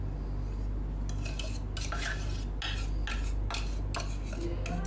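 Kitchen utensil clinking and scraping against a cooking pan as the hot mango pudding mixture is poured and scraped into a mould: a run of sharp clinks, the loudest about three seconds in.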